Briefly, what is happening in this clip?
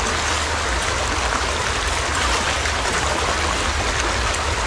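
Shallow creek running over cobbles and riffles: a steady rush of flowing water with a low rumble beneath it.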